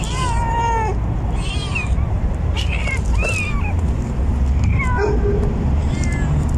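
Stray cats meowing repeatedly, about six short meows in a row, one of them drawn out near the start, begging for food because they are hungry.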